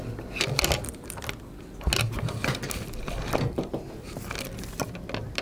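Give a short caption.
Irregular clicks, knocks and rustles of objects being handled at a lectern, over a low steady hum.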